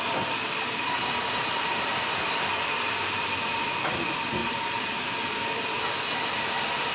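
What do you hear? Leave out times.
Large sawmill band saw running and cutting lengthwise through a log as it is pushed along the table: a steady, noisy whine that does not let up. A few light knocks of wood being handled.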